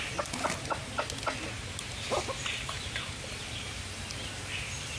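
A chicken clucking: a quick run of short clucks in the first half, then only a few.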